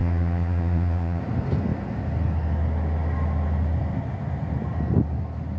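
Old diesel multiple-unit train pulling away from the platform, its diesel engine running with a steady low drone. A short sharp knock comes near the end.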